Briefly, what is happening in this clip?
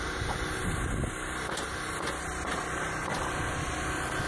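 A motor running steadily with a low hum.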